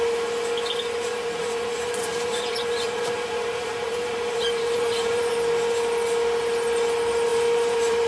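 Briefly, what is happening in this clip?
A steady mid-pitched hum with faint rubbing and scattered light clicks as hands work hair into braids.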